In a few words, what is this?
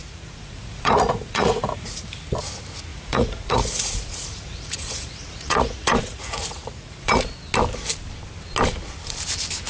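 knife chopping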